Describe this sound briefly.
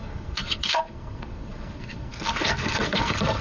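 A few sharp clicks.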